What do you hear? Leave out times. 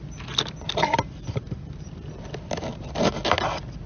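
Metal spoon clinking and scraping against a ceramic bowl while stirring salt, pepper, chopped chilies and garlic into a dry seasoning mix.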